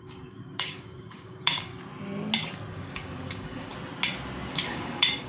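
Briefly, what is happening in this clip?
Metal fork mashing ripe avocado in a dish: soft wet squishing, with several sharp clinks of the fork tines against the dish.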